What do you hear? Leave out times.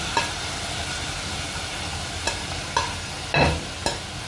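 Water boiling in a saucepan on a gas stove, with scattered clicks and knocks as chopped onion, garlic, green chillies and leaves are scraped off a plate into the pot.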